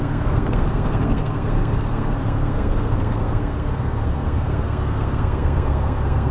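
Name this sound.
bus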